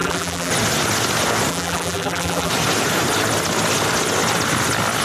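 Mil Mi-17 helicopter running on the ground with its main and tail rotors turning. Its twin turboshaft engines and rotors make a steady, loud rush and whine with a low hum underneath.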